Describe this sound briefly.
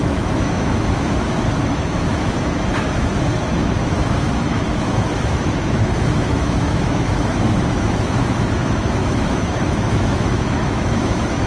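Automatic pallet stretch wrapper with a top-sheet unit running: a steady mechanical hum and hiss from its drive motors as the overhead frame moves the top film sheet over the wrapped pallet.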